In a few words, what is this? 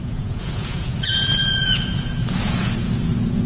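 bird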